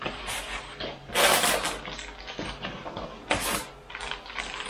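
Plastic packaging crinkling and cardboard boxes being handled and shifted, in several short bursts, with a sharp knock near the end.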